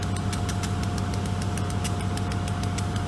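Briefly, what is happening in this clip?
Diesel-electric locomotive, a GE B36-7 with a V16 diesel, running steadily at a constant low hum with a steady whine above it.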